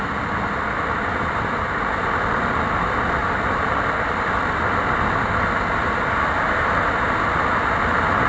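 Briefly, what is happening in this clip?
Honda CBR250 motorcycle at cruising speed, around 110 km/h: steady wind rush over the microphone mixed with the engine running.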